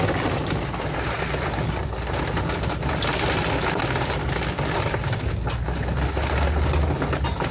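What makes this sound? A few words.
dog chewing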